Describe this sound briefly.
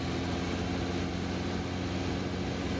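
Transit mixer truck's diesel engine idling steadily, heard from inside the cab, just after a start while the air-brake pressure builds up.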